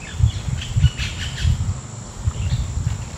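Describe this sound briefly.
A wooden stirring stick and a metal camp pot with a wire bail handle giving scattered knocks, scrapes and clinks as stew is stirred and the pot is handled, with a few soft thumps late on. Under it runs a steady high-pitched insect drone.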